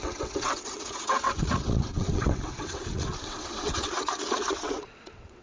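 Water from a running tap rinsing the plastic dirty-water tank of a Deebot X1 Omni robot vacuum station: a steady rush with water sloshing and the tank knocking, until the water stops suddenly about four and a half seconds in.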